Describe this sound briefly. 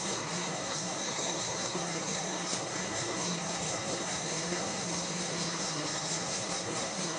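Fracino Roastilino hot-air coffee roaster running: a steady blower rush with a faint motor hum, as the coffee beans are blown around and tumble in the glass roasting chamber.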